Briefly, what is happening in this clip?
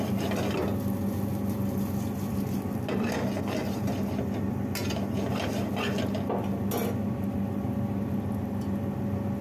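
Diced potatoes sizzling in hot oil with cumin seeds in a stainless steel pan.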